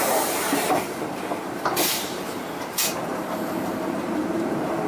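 Mitsubishi Fuso Aero Midi KK-MK23HM bus standing still with its diesel idling underneath, while its compressed-air system vents a long hiss that fades about a second in. Two short sharp bursts of air follow, about a second apart.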